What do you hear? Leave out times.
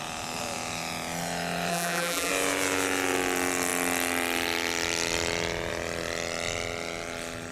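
Saito FG-61TS 61cc four-stroke gas twin engine of a large RC Cub flying two passes.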